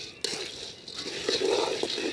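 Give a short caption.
Raw peanuts being dry-roasted in a wok and stirred with a wooden spoon: the nuts slide and rattle against the pan in repeated sweeps, with an occasional sharp knock of the spoon.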